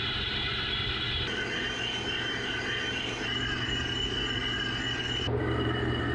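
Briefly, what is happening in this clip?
Metal lathe turning and facing a large faceplate blank: the machine runs with a steady high-pitched whine from the cutting tool on the spinning metal, over a low hum.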